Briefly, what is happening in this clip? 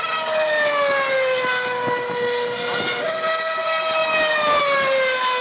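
Formula One cars' 2.4-litre V8 engines running at high revs as they pass on the circuit, several cars one after another, their high-pitched whine dropping in pitch as each goes by.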